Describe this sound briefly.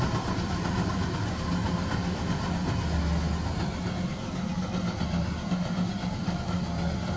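Kubota DC-105X rice combine harvester's diesel engine running steadily with a low drone as the machine works through the crop.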